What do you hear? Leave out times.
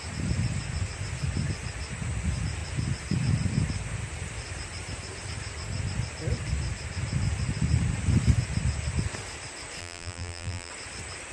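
Insects chirping in short trains of rapid pulses, repeating through the whole stretch.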